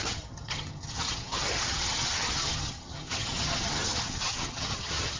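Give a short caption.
Plastic bubble wrap crinkling and rustling as it is handled and pulled from around a bow riser.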